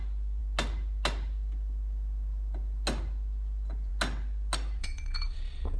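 Hammer tapping a tool against the metal grease cap at the centre of a rear brake-drum hub to knock it off: about six sharp metallic strikes at uneven intervals, then a few lighter ringing clinks near the end.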